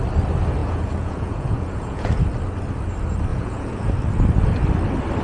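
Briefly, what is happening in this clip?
Road traffic on a town street.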